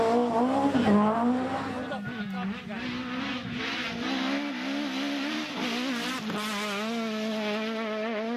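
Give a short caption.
Rally car engines at high revs, several cars in turn, the pitch climbing and dropping with gear changes and throttle.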